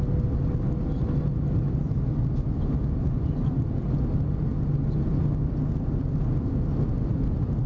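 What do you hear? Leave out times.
Airbus A330 cabin noise heard from a window seat beside the engine on approach to landing: a loud, steady rumble of the engines and the airflow.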